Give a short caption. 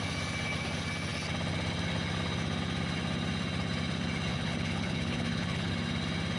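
Steady running of the engine-driven vertical band saw while planks are fed through the blade: an even mechanical drone that does not change.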